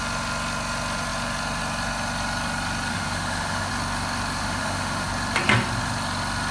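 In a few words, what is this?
air compressor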